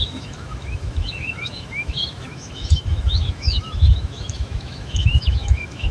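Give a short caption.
Small birds chirping and calling over and over.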